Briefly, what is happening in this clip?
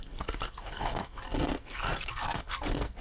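Close-miked biting and crunching of frozen ice in the mouth.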